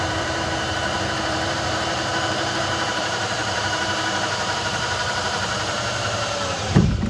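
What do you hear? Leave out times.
Electric drill with a step drill bit boring through a metal flat bar clamped in a vise.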